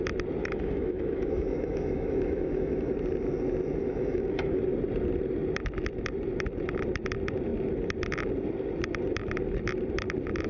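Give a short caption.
Racing road bicycle at speed, heard from a bike-mounted action camera: steady rushing wind and tyre noise.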